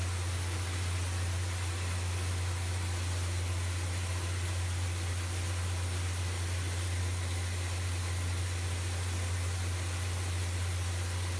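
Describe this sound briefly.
Rice milling machine running with a steady low hum while milled rice streams from its chute into a paper bag with an even hiss.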